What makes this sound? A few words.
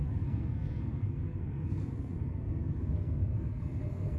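car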